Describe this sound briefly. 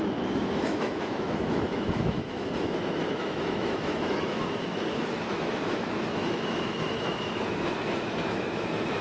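R160 subway train running into the station and braking to a stop, with a steady rumble and high-pitched squealing that shifts in pitch several times as it slows.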